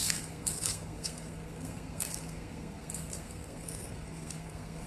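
Boning knife slicing along the seam of a hanging veal leg, separating the eye of round from the topside in light strokes: a string of short, soft swishes and wet squelches. A steady low hum runs underneath.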